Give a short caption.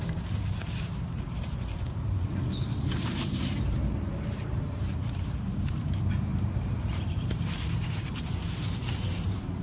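Leaves of garden plants rustling as a hand brushes through them, with handling noise on a handheld phone's microphone: a steady low rumble broken by scattered soft rustles and clicks.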